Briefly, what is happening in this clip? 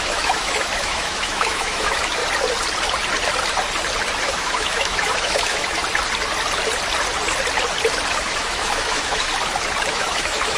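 Stream water flowing and trickling steadily.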